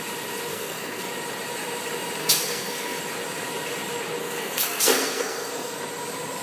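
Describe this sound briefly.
Chocolate-coated wafer feeding and packing line running.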